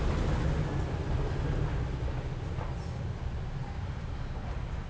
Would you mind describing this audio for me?
Soundscapes > Urban
Ambiência. Cidade, próximo ao Mirante, português, carros e motos, pessoas passando perto e conversando, pássaros, porta e alarme de carro, latidos de cachorro. Gravado no Porto do Padre, Novo Airão, Amazonas, Amazônia, Brasil. Gravação parte da Sonoteca Uirapuru. Em stereo, gravado com Zoom H6. // Sonoteca Uirapuru Ao utilizar o arquivo, fazer referência à Sonoteca Uirapuru Autora: Beatriz Filizola Ano: 2025 Apoio: UFF, CNPq. -- Ambience. Town, portuguese, car alarm and door being shut, motorcycles, people pass by, dog bark, close dialogue. Recorded at Porto do Padre, Novo Airão, Amazonas, Amazônia, Brazil. This recording is part of Sonoteca Uirapuru. Stereo, recorded with the Zoom H6. // Sonoteca Uirapuru When using this file, make sure to reference Sonoteca Uirapuru Author: Beatriz Filizola Year: 2025 This project is supported by UFF and CNPq.